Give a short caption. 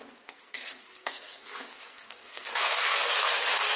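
A metal spatula scrapes and stirs watery onion-tomato masala paste in a kadai.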